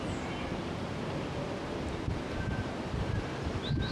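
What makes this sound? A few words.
wind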